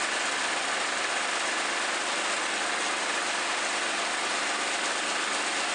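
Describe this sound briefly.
Woodland Mills portable band sawmill running steadily under load, its gas engine driving the band blade through a Douglas fir log as the saw head is pushed along by hand.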